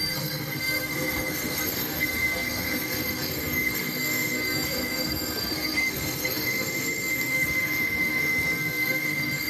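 Helicopter turbine engine and rotor heard from inside the cabin: a steady high whine over dense, unbroken low noise.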